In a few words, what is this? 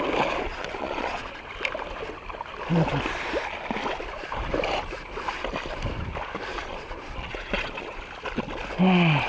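water splashing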